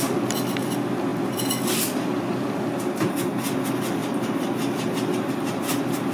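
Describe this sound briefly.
Steady kitchen background hum with scattered light clicks and scrapes of handling.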